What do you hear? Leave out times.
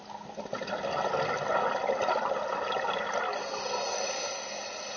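A scuba diver breathing through a regulator, heard underwater through the camera housing: three breath cycles, each a stretch of gurgling exhaled bubbles ending in a short high hiss from the regulator.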